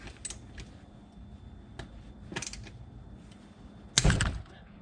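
A ratchet working the T30 inner Torx drain plug on a Ford 5R55S transmission pan: a few light metal clicks, then about four seconds in one sudden loud crack as the plug's Torx head snaps off.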